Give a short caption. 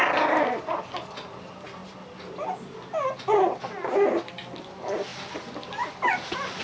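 A litter of young puppies whining and squeaking in many short, high-pitched calls.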